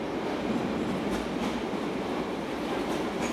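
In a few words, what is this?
subway train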